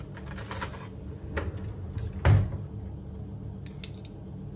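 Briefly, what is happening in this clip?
Batter and melting butter sizzling in a non-stick frying pan.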